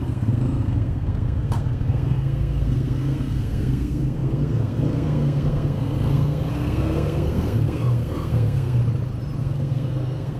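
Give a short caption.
Motorcycle engine running steadily, heard from the pillion seat, over the noise of surrounding car traffic.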